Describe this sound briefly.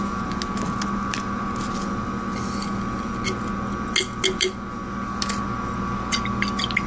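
Scattered sharp clicks and taps of a plastic reagent dropper bottle and a glass Erlenmeyer flask being handled.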